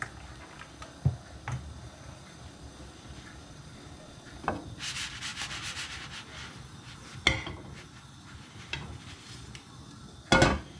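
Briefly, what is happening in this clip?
Frying pan handled on a gas stove.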